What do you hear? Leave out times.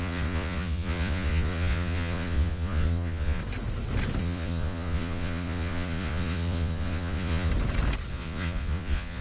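2020 Norco Torrent HT S2 steel hardtail mountain bike riding down a wet trail: tyres rolling and skidding over dirt and rock, with the bike rattling and clattering over bumps over a steady low rumble.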